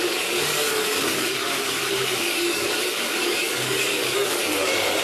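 Angle grinder running steadily as it cuts a groove into a wall, with a vacuum cleaner drawing the dust off through a shroud made from a PVC pipe cap.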